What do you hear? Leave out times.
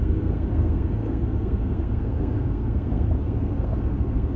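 Steady low rumble of road and engine noise heard from inside a moving car.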